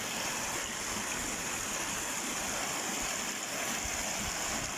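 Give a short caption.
Shallow stream water rushing and splashing steadily over rock slabs at a waterfall.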